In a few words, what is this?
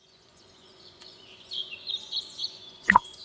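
sound effects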